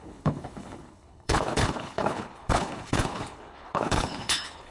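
A string of about eight semi-automatic pistol shots fired in quick succession at targets during a timed practical-shooting stage, starting about one and a half seconds in, some shots coming in fast pairs.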